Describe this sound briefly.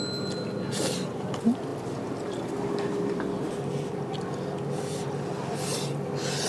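A person eating noodles: several short, noisy slurps.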